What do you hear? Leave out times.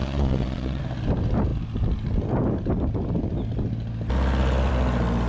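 Airboat running on the water, its Continental O-200 aircraft engine and propeller droning steadily.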